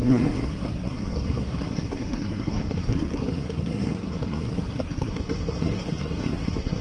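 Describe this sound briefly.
Classic trials motorcycle engines running at low revs, with the engine note rising and falling as the throttle is blipped.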